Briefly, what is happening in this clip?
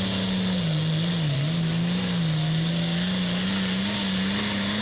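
Turbocharged International pulling tractor's diesel engine running hard under full load as it drags the weight sled, its pitch sagging and wavering as the load bites.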